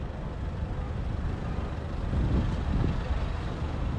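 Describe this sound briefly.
City road traffic.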